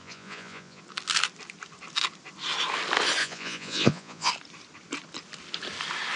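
Crunchy bites and chewing of a crisp pan-baked pizza crust, in irregular short crunches.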